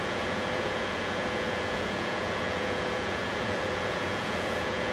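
Steady mechanical hum and hiss of a fan or air-handling kind, with a faint constant tone, unchanging throughout.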